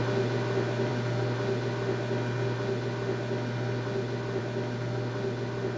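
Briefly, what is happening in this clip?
Steady mechanical hum: a strong low drone with several fainter steady higher tones over a light hiss, unchanging throughout.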